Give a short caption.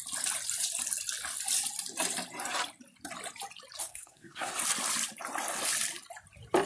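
Creek water splashing and pouring as a small plastic sluice box is dipped and rinsed over a bucket, washing gold concentrates out of its deep riffles. Irregular splashes.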